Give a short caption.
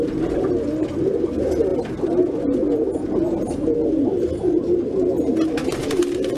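A flock of domestic Shirazi pigeons cooing continuously, many birds overlapping in a dense, steady chorus of low coos.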